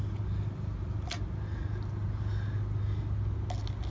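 Steady low background hum, with one sharp click about a second in and two quick clicks near the end.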